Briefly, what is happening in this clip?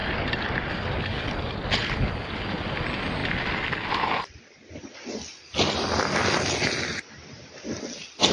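Wind rushing over a handlebar camera's microphone as a mountain bike rides down a dirt trail, with small clicks and knocks from the bike on the ground.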